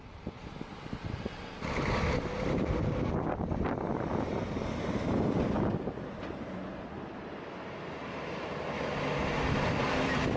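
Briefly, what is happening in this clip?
Heavy trucks driving past on a road one after another, their diesel engines and tyre noise swelling and fading as each goes by.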